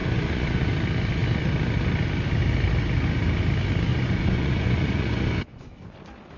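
A vehicle engine running on the move, a steady low rumble with road or wind noise. It cuts off abruptly about five and a half seconds in, leaving something much quieter.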